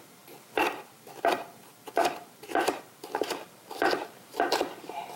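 Kitchen knife slicing red bell pepper into matchsticks on a wooden cutting board: a sharp knock of the blade meeting the board about every two-thirds of a second, about eight strokes in all.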